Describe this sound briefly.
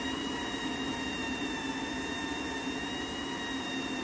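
AC Infinity 8-inch inline duct fan, fed through a 6-inch reducer, running at a high speed setting with a steady rush of air from its outlet.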